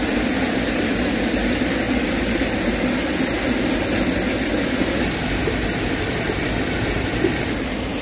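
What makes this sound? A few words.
noise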